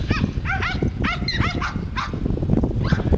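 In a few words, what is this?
dog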